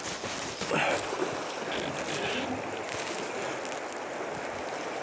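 Steady rush of a shallow river running over gravel, with a brief voice exclamation about a second in.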